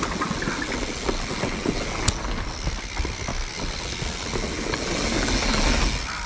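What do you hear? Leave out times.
Mountain bike rolling over rough trail: rumbling tyres and a busy rattle of clicks and knocks.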